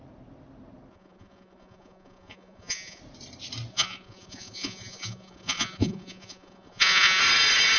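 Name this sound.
rotary tool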